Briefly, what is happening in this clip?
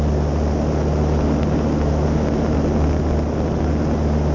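de Havilland Tiger Moth's Gipsy Major four-cylinder engine and propeller running at low power.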